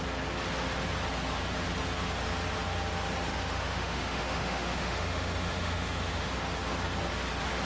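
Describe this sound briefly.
High-reach demolition excavator running steadily, its diesel engine and hydraulics giving a low, even drone, with a few short knocks from the attachment working the building's frame.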